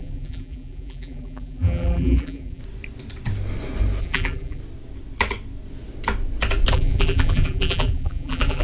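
Keystrokes on a computer keyboard: irregular clicks that come thicker and louder in the second half, as a terminal command and then a password are typed. A brief low hum about two seconds in.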